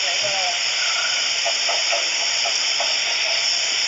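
A steady hiss with a few faint, short voice fragments under it.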